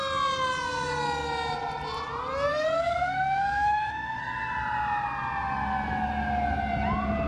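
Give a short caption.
Fire truck siren.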